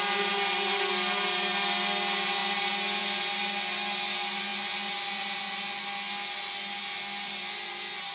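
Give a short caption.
DJI Mavic Mini drone's propellers buzzing in a steady multi-tone whine as it climbs.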